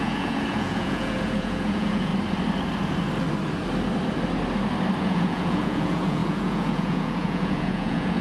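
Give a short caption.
A TransPennine Express Class 185 diesel multiple unit runs along the platform, its underfloor diesel engines and wheels making a steady low rumble that fades.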